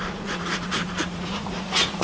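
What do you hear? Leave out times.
Round bootlaces on a leather work boot being tied by hand: soft rustles and small ticks as the laces are pulled and looped.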